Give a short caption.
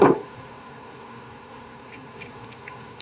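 Scissors cutting through two pinned layers of felt: a scatter of faint, short snips.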